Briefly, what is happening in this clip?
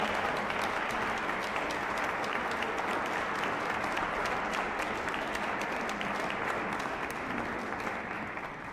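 Audience applauding.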